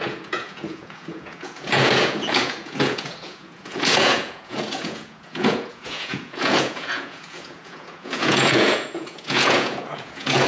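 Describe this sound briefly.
Irregular clanks and knocks of metal tools and motorcycle parts being shifted and set down on a lift.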